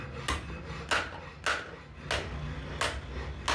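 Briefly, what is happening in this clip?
Hand hammer striking a brick mold's parts on a steel block anvil.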